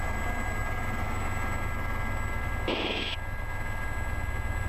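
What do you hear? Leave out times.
Gazelle helicopter's turbine and rotors running steadily, heard from inside the cabin: a deep constant rumble with a few steady high whining tones. Five short bursts of hiss break in, spaced irregularly.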